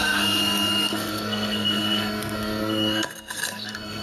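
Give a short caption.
Radio-controlled Hitachi 870 model excavator working: a steady motor whine that glides up and down in pitch as it moves.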